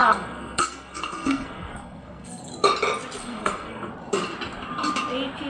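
A new Shyam pressure cooker's metal lid and body clinking and knocking together as the lid is handled and fitted into the pot, several separate sharp clinks with brief ringing.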